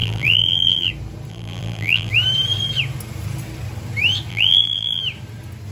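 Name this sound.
cockatiel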